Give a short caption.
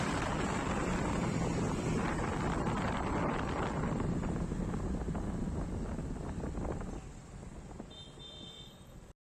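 Yamaha automatic scooter engine pulling away.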